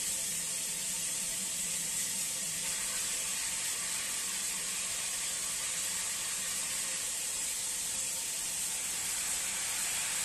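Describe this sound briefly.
Bulleid West Country class steam locomotive 34007 Wadebridge hissing steadily with escaping steam.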